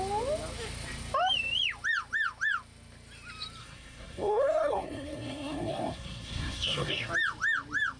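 An animal calling: short high notes that rise and fall, in quick runs of three or four, twice, with a longer drawn-out call between them.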